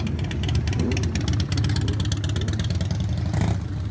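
Motorcycle engine running with a steady low rumble as a bike rides slowly past.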